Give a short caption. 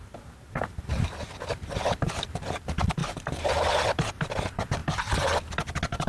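A wooden spoon stirring cream into a thick tomato sauce in a nonstick frying pan, with irregular scraping and clicking against the pan.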